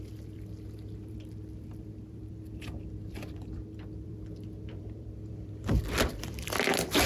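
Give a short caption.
Rainbow floam slime full of foam beads being squeezed and kneaded by hand: sticky crackling and squelching with sharp pops of trapped air.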